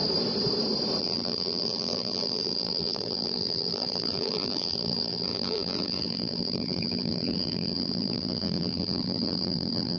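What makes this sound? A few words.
luge cart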